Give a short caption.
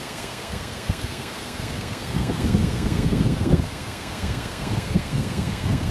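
Wind blowing across the camera microphone: a steady hiss.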